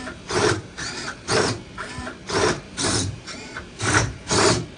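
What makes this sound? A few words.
robot servos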